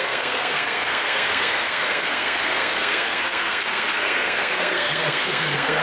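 1/10-scale electric RC sprint cars racing on an indoor dirt oval: a steady wash of motor and tyre noise with high-pitched electric motor whines rising and falling as the cars pass. Faint voices come in near the end.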